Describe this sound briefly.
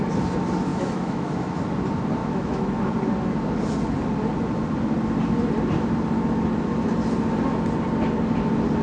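Cab interior of a Chichibu Railway 1000 series electric train, a former JNR 101 series, moving slowly out of a station. Steady running noise with a constant low hum and a higher whine over it, and a few faint clicks.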